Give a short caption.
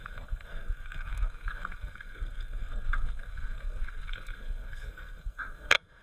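Mountain bike riding fast down a rough, rocky gravel trail: steady tyre and drivetrain noise with a high buzz, rattles and knocks as the wheels hit rocks.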